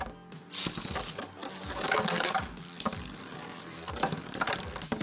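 Lightning L-Drago and Death Quetzalcoatl Metal Fight Beyblades spinning in a clear plastic stadium as the second top is launched in: a burst of rattling clatter about two seconds in, then single sharp metallic clinks as the tops strike each other.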